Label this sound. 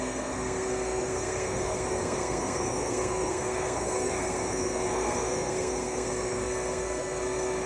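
vacuum cleaner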